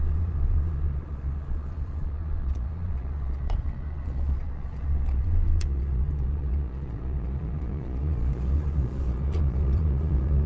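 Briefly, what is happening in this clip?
Low, steady engine and road rumble heard from inside a car's cabin.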